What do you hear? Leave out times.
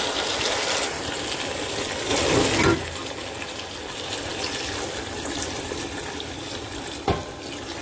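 Metal spoon stirring chicken and potato curry in a pot, with scattered knocks and clinks of the spoon against the pot.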